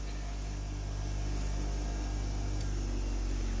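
Electric 6-inch bench grinder running steadily, its motor giving a constant hum under a faint hiss.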